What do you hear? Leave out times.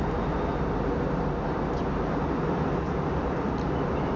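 Steady in-flight cabin noise of an Airbus A320-232 on descent, heard from a seat beside the wing: the IAE V2500 turbofan's hum mixed with the rush of air past the fuselage.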